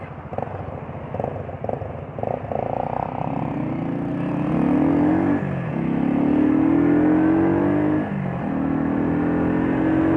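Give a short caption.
Small motorcycle engines idling at a stop.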